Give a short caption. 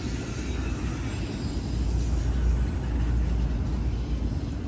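Freight train of autorack cars rolling past: a steady rumble of steel wheels on the rails, with high wheel squeal coming and going as the wheel flanges grind against the rail on the curve.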